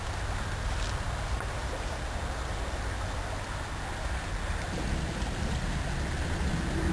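Steady low rumble of outdoor background noise, with one sharp click about one and a half seconds in; the rumble grows a little louder near the end.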